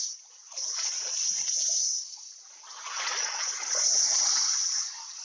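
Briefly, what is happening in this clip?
Lake water splashing and lapping at the shore in irregular surges, with no steady rhythm.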